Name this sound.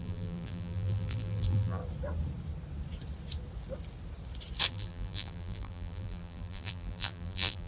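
comb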